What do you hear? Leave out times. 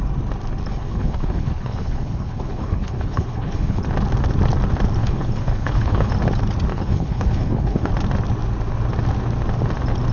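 Scooter engine running steadily while riding over a rough gravel and dirt track, with scattered knocks and crunches from the bumpy surface.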